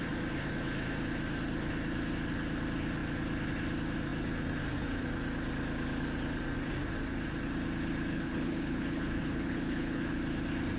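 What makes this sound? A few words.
tractor engine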